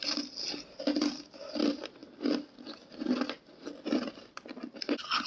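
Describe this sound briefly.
Close-miked crunching of hard ice being bitten and chewed, in rapid, dense crunches.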